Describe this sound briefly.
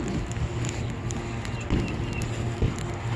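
A burning old soccer ball being kicked around on grass: a handful of sharp knocks.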